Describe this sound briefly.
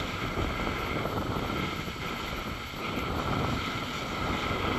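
Wind rushing over the microphone of a skier's camera during a fast off-piste descent, mixed with skis sliding on snow.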